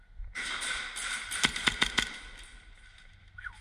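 A rapid burst of airsoft gunfire lasting under two seconds, with several louder sharp cracks in its second half.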